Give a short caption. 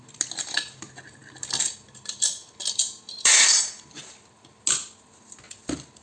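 Hand tools clinking and scraping on metal as a transformer is taken apart on a steel workbench plate: a screwdriver and pliers working at its terminals, coils and laminated core. Irregular clinks and knocks.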